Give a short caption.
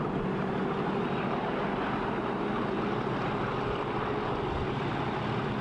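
Pair of Class 37 diesel locomotives with English Electric V12 engines, 37025 leading, powering through under load. The engine growl builds steadily as they approach.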